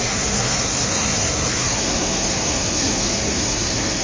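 Waterfall and rapids pouring over boulders: a steady rush of white water.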